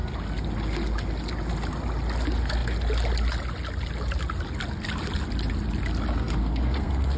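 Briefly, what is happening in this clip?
Seawater lapping and trickling, with many small splashes.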